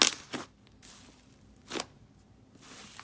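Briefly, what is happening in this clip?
Soft cloud-cream-textured clay slime being stretched, folded and squeezed by hand, making irregular sizzling crackles and small pops.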